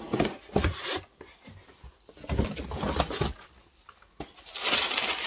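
Rigid cardboard gift box being opened: the lid scrapes and knocks as it comes off, then tissue paper inside rustles for about a second near the end. A short hummed note from the woman comes right at the end.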